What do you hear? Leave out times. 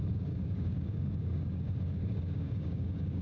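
Cabin noise of an Embraer E190 jet at takeoff thrust: its two GE CF34-10E turbofans and rushing air make a steady, deep rumble as the jet leaves the runway and climbs.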